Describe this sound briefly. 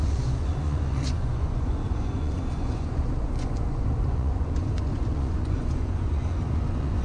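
Steady low rumble of a car driving on a snow-covered road, heard from inside the cabin: engine and tyre noise, with a few faint ticks.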